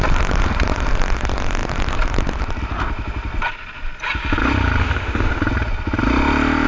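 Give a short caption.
Dual-sport motorcycle engine running steadily while riding a gravel road, with wind and road noise on the bike-mounted microphone.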